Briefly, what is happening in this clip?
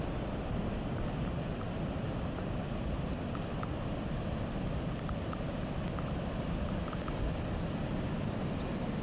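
Steady roar of Niagara Falls, a continuous rush of falling water, with wind rumbling on the microphone.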